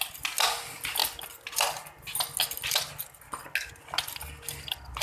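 Footsteps on a concrete floor: a string of sharp taps, about one every half second to second, over a faint low hum.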